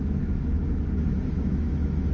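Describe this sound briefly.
Steady low rumble inside the cabin of a Boeing 787-9 taxiing, its Rolls-Royce Trent 1000 engines at low taxi thrust.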